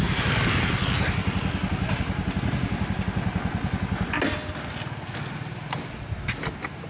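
A small motorcycle engine running with a fast low throb, which fades and stops about four seconds in with a sharp click. A few light clicks follow.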